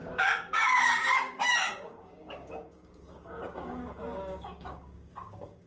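Ayam ketawa (laughing chicken) rooster crowing loudly near the start, a broken call of about a second and a half, followed by softer clucks and short calls from the flock.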